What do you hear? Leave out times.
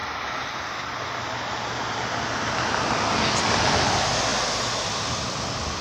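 A car driving over a level crossing.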